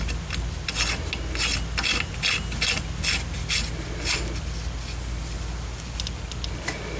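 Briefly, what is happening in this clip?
Small metal lathe parts being handled by hand, with scattered clicks, scrapes and rubbing of metal on metal.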